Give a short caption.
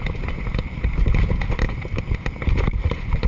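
Downhill mountain bike running fast over a loose gravel track: tyres crunching over stones, with a constant clatter of knocks and rattles from the bike and a low rumble of wind on the microphone.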